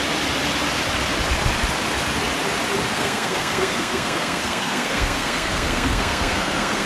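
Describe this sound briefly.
Small jungle waterfall cascading over rock slabs, a steady rushing of water.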